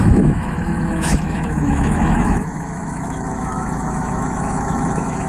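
Loaded dump truck's engine running steadily as it works on a dirt site. There is one sharp click about a second in, and the low rumble thins out about two and a half seconds in.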